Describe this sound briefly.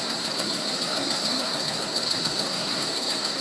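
Double-acting PM Research mini oscillating steam engine starting up and running fast: a rapid, steady patter of exhaust puffs over a hiss.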